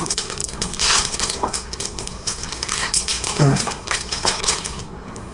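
Foil trading-card booster pack wrapper crinkling and crackling as it is torn open and handled, loudest about half a second in and thinning out near the end.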